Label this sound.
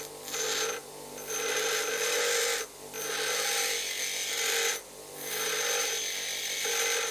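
bench grinder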